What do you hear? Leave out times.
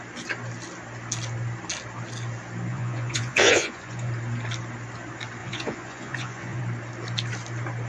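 A person eating rice and curry by hand from a steel plate: scattered chewing and mouth clicks with fingers working the rice on the plate.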